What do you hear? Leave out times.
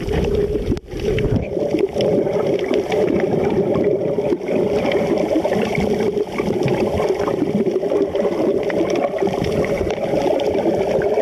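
Muffled underwater sound picked up by a camera held under the sea while snorkeling: a steady churning wash of moving water with gurgling and small clicks.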